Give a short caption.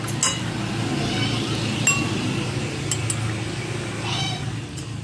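Light clinks against a glass mixing bowl as ingredients are added by hand, a handful of sharp ticks spread through, over a steady low rumble.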